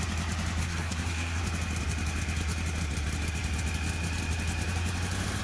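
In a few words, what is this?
car engine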